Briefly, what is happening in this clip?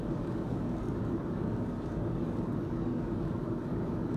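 A car driving at steady speed, heard from inside the cabin: a steady low rumble of tyres on the road and engine noise.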